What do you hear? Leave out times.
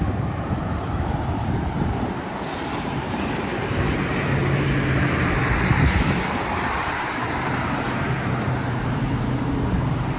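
City street traffic: vehicles passing in waves, with a couple of sharp knocks.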